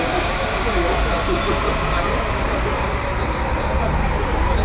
Xihuan Rd., Xihu Township - In front of the beverage store
In front of the beverage store, Traffic Sound, Zoom H4n+ Soundman OKM II, Best with Headphone( SoundMap20140104- 3b )
Changhua County, Taiwan, 4 January 2014, 20:18